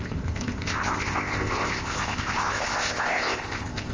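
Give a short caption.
Pool water splashing and churning as a swimmer goes under and kicks up into a handstand against the pool wall.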